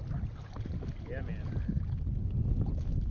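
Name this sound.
wind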